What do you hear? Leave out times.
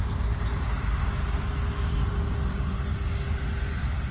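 Distant Pakistan Railways GEU40 diesel-electric locomotive running steadily, a low rumble under wind buffeting on the microphone.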